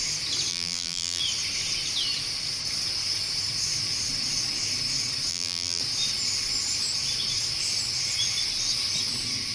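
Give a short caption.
A steady, high-pitched chorus of forest insects with an even pulsing rhythm, and a few faint, short bird chirps over it.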